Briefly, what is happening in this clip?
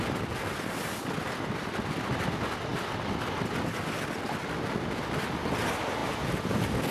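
Heavy wind buffeting the microphone from a moving train's open window, over the steady rumble of the train running along the track.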